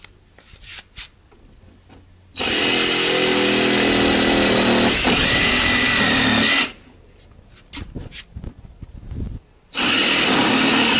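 Cordless reciprocating saw cutting through the plastic pins of a Jeep's rear fender flare in two runs: a loud steady run of about four seconds starting near two and a half seconds in, and a shorter one near the end. Small clicks and knocks of the tool being handled come before and between the runs.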